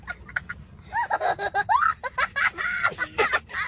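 A child laughing, in repeated peals that rise and fall in pitch.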